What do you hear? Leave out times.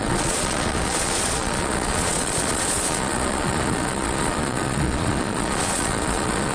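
Air rushing over the model glider's onboard camera in flight.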